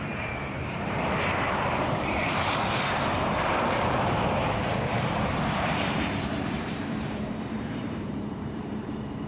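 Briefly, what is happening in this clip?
Business-jet turbofan engines.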